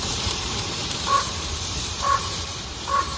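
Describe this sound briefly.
Burger patties sizzling steadily on a hot slab over a wood campfire, with the fire crackling.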